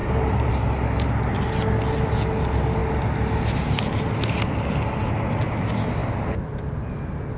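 Paper being creased and folded by hand on a stone ledge: scattered small crinkles and clicks over a steady low outdoor rumble, which drops somewhat about six seconds in.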